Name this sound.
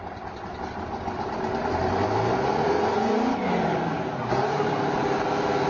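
tractor engine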